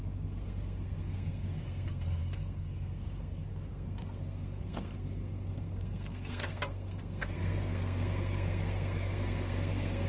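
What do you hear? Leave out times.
JCB 3DX backhoe loader's diesel engine running under load as the backhoe digs and lifts soil, a steady low drone.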